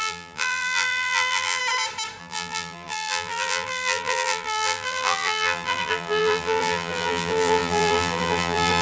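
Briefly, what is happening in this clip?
Bus 'telolet' horn playing a tune in held notes that step from pitch to pitch.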